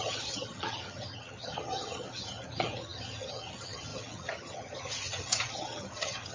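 Chopped onions, garlic and ginger sizzling faintly in oil in a clay pot, stirred with a wooden spoon that scrapes and knocks against the pot a few times.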